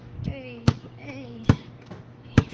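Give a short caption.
A basketball bouncing on pavement.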